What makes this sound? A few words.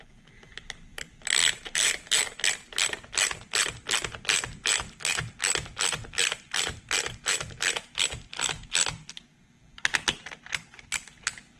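ratchet wrench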